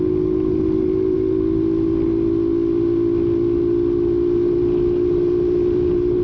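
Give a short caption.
Honda TMX 155's single-cylinder four-stroke engine running through a Takasago muffler while riding.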